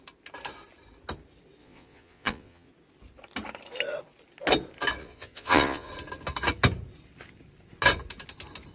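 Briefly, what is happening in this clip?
Irregular metallic clinks, knocks and clatter of a long wrench, socket and extension bar being set on and worked against a trailer's hub centre nut.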